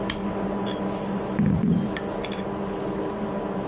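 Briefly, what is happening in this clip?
Sharp metal taps and clicks of a screwdriver blade working the locking washer and nut on a globe valve's disc.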